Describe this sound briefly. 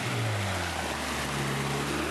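Engine of a UAZ off-road vehicle running as it drives through deep mud.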